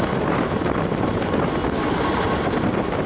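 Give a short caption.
Model train running on three-rail tubular track, heard from aboard, its motor and wheels giving a steady rumble.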